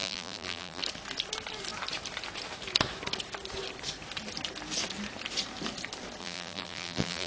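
Several Shih Tzu puppies lapping and smacking at a plate of soft mushed puppy food: a dense, irregular run of small wet clicks. Faint whimper- or voice-like tones sound now and then underneath.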